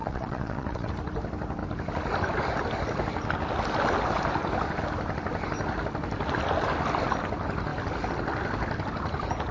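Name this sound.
sea water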